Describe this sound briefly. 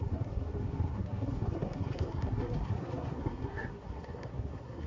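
Steady wind rushing and buffeting the microphone, mixed with a running engine, as heard when filming from a moving vehicle.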